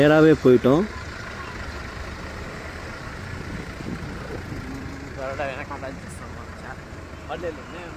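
Steady road-traffic noise heard from a vehicle moving slowly in traffic: a low engine rumble with a hiss of tyres and air.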